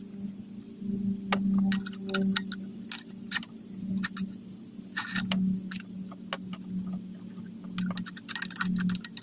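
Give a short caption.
Small clicks and taps of hands fitting a carburetor and its gasket onto a string trimmer's engine, plastic and metal parts knocking together irregularly.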